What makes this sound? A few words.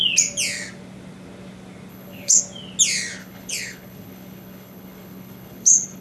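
saltator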